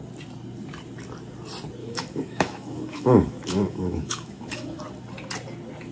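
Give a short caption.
A person chewing mouthfuls of fried rice and egg foo young, with scattered sharp clicks through the chewing.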